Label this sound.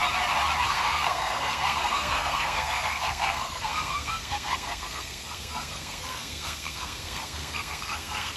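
flamingo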